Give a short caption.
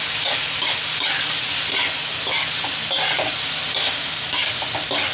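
Chicken gizzards stir-frying in a wok.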